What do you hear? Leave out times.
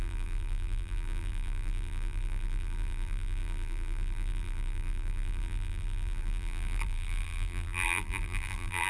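ATV engine running steadily while riding over a rocky trail.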